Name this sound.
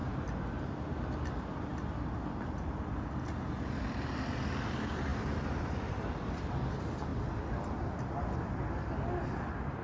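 traffic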